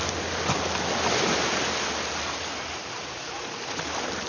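Small sea waves washing up onto a sandy beach, a steady rushing surf that swells and eases. A faint low hum runs underneath and fades out about three seconds in.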